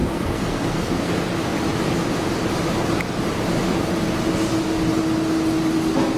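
JT-HCLF-CP chain link fence machine running steadily, bending a wire into a zigzag spiral strand. It makes a constant mechanical hum with a steady low tone, which grows stronger about halfway through.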